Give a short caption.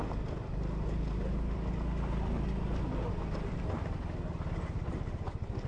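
Motor scooter engine running while riding over a rough lane, mixed with wind and road noise.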